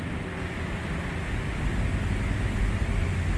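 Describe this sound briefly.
Dense, rumbling noise drone from an experimental soundtrack, heavy in the low end, swelling steadily louder.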